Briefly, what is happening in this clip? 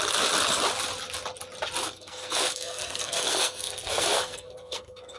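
Crinkling and rustling of plastic packaging as packaged webbing belts are handled.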